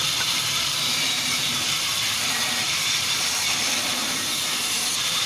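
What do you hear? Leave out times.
Band saw running and cutting wooden blanks: a steady noise with a strong hiss, even throughout.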